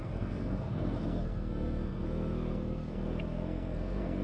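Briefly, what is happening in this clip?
KTM Duke 125's single-cylinder engine running under load as the bike rides a rough dirt track.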